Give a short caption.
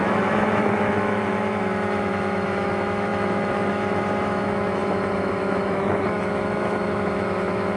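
DJI Phantom quadcopter's motors and propellers whirring steadily in a hover, heard from the camera on board.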